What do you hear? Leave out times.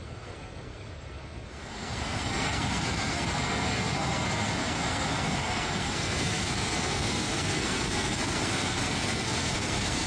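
Fast mountain river rushing over rocks.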